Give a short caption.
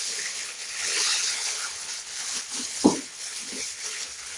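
Thin plastic bag crinkling and rustling as it is stretched over the rim of a plastic bucket, with a few light knocks from the plastic lid being handled.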